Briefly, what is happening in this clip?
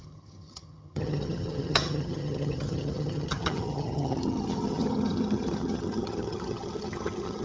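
Kitchen work noises.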